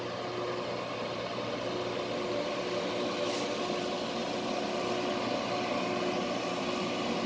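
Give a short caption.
LORAM rail grinder train's diesel engines running as it approaches and passes at slow speed, a steady hum that grows louder throughout.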